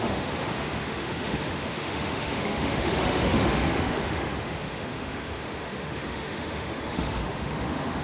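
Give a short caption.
Small sea waves breaking and washing up the beach.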